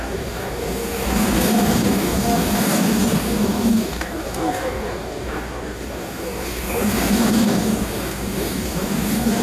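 HO-scale slot cars whirring around the track under spectators' chatter, the sound swelling twice: about one and a half seconds in and again near the end.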